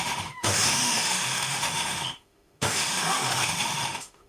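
Countertop blender grinding gingerbread biscuits into crumbs, run in pulses: the motor cuts off briefly about half a second in, stops for half a second about two and a half seconds in, then runs again and stops near the end.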